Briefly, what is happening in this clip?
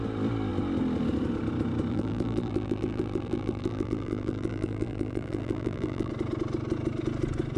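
Dirt bike engine running at low revs with an even pulse while the bike climbs a rocky, washed-out creek bed.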